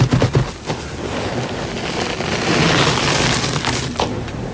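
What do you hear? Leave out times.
Loose powdered gym chalk being squeezed and stirred with the fingers.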